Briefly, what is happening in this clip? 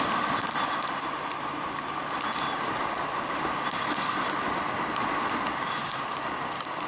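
Raindrops crackling and tapping against an action camera's waterproof case in many quick sharp clicks, over a steady muffled rush of wind and road noise from a moving motorcycle.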